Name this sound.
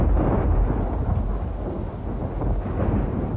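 rumble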